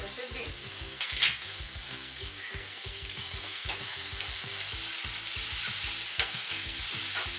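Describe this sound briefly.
Chopped capsicum and French beans sizzling in hot oil in a nonstick wok.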